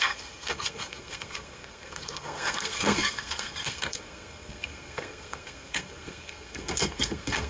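Metal cleaning rod being run down the bore of an AR-15 upper receiver, clicking and scraping against the receiver and chamber. Scattered sharp clicks, several in quick clusters, with a few brief scrapes.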